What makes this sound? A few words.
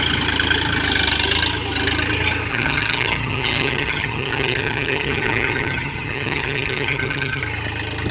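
tractor engine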